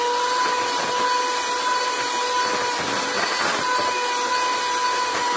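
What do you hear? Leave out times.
Electric hand mixer running steadily with a high motor whine as its beaters cream butter and sugar.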